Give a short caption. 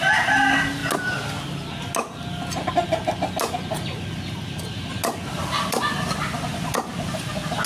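Large knife chopping through crispy fried pork skin onto a wooden cutting board.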